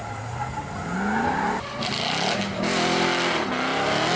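BMW drift cars revving hard with the engine pitch rising and falling, over tyre squeal from sliding tyres. A different car takes over abruptly about two seconds in.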